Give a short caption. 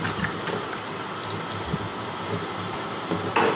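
Hot water running from a tap into a utility sink, splashing over and through a bear skull as brain matter is rinsed out of its cavity. Scattered clicks and knocks from handling.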